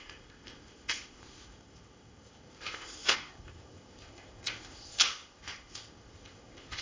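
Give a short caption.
Tripod leg locks clicking as they are opened and closed while the telescoping leg sections are pulled out. There are several sharp clicks and smaller ticks.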